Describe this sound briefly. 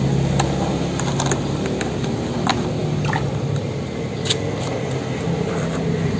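Hands lathering and scrubbing a wet puppy's soapy coat: scattered small wet clicks and squelches over a steady low hum.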